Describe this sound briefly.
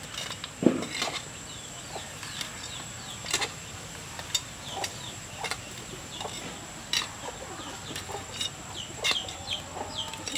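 Chickens clucking.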